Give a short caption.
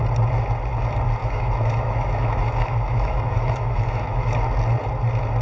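Wind rumble and ride vibration picked up by a handlebar-mounted GoPro Hero 4 on a moving bicycle: a steady low rumble, with frequent small clicks and knocks as the bike rolls over the concrete path.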